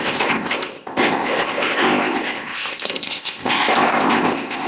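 Sheet-metal casing of a gas water heater being handled and worked loose: irregular scrapes, knocks and clicks of metal panels and a screwdriver, with a quick run of clicks about three seconds in.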